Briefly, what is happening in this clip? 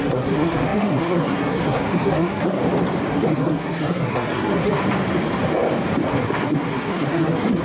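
Sanyo 5000 series electric train running at speed, heard from inside the front car: a steady rumble of wheels on rail with frequent small clicks from the track.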